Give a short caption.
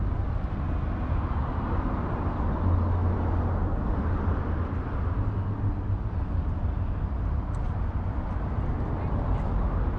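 Road traffic: a steady rumble.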